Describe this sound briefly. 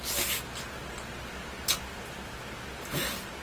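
Close-miked mouth sounds of someone biting and chewing a slice of hot pizza.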